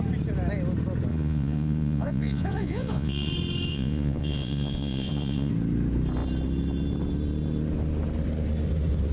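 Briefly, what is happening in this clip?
Motorcycle engines running during a group ride on a town road.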